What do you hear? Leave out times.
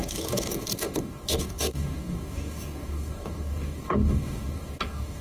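Carpenter's pencil scratching in short strokes along a cardboard template on a hickory board, with light rubbing and rustling of the cardboard.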